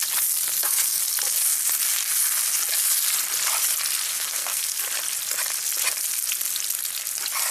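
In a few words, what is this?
frying eggs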